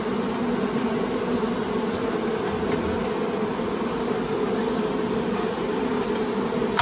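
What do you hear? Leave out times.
Honey bees from an opened nuc buzzing in a steady, even hum.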